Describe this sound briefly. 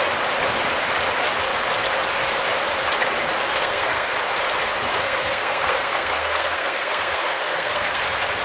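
Heavy rain pouring steadily onto trees and grass, an even hiss.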